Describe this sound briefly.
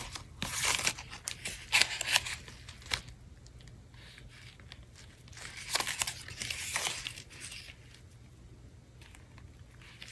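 Pages of a chunky junk journal made of paper tags being turned and handled: paper rustling in several short bursts, with scattered small clicks and taps in between, over a faint steady low hum.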